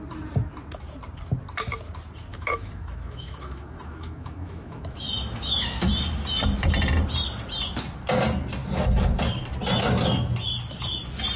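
A few light clinks of a wire whisk against a glass bowl as cake batter is poured, then low thuds and knocks as a countertop electric oven's door is handled, with a sharp clunk at the end. From about four and a half seconds in, small birds chirp repeatedly over a fast, steady ticking.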